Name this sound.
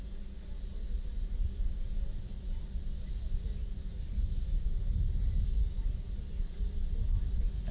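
rumble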